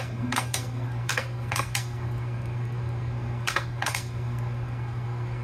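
Sharp clicks and crackles of a nearly empty plastic fish sauce bottle held upside down and squeezed to get the last of the sauce out, in a quick run in the first two seconds and a few more about two seconds later, over a steady low hum.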